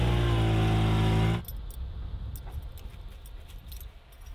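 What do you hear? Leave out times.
Polaris side-by-side UTV engine running hard under load as the machine crawls through deep mud.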